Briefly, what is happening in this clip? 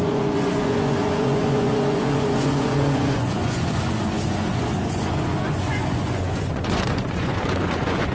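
Air-cooled VW flat-four engine of a lifted Baja Bug running under load while it drives off-road over dirt and gravel.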